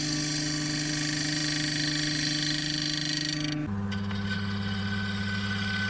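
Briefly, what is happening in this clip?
Record Power DML305 wood lathe running with a steady motor hum while a turning tool cuts the spinning cherry bowl blank, the scraping hiss of the cut growing louder.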